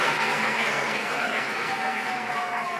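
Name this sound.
audience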